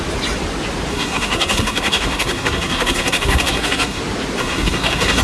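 Small knife blade sawing through nylon parachute-strap webbing: faint, rapid scratching strokes starting about a second in and lasting about three seconds.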